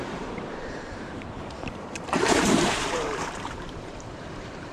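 River rapids rushing steadily, with a short, louder burst a little over two seconds in.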